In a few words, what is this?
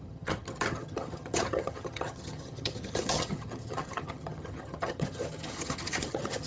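plastic wrap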